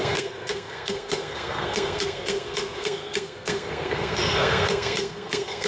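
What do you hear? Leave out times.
Hammer tapping a bearing driver to press a 6204 ball bearing into a motorcycle front wheel hub.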